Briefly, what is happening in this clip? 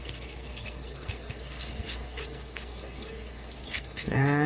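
Coin scraping the coating off a scratch-off lottery ticket: scattered short scrapes and clicks over a steady low hum.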